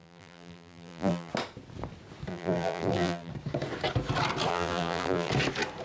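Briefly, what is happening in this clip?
Hands rummaging in a cardboard box.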